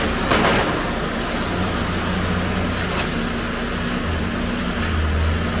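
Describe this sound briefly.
Hyundai crawler excavator's diesel engine working under hydraulic load, a steady low drone that swells and eases as the machine moves.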